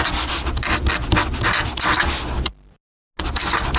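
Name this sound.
fountain pen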